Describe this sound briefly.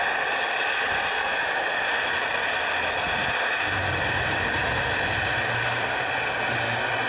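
Steady hiss and drone from the C58 239 steam locomotive standing under steam as it turns on the turntable.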